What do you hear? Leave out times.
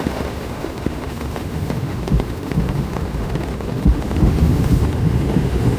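A JR Kyushu 811 series electric train running past, its wheels clacking over the rail joints.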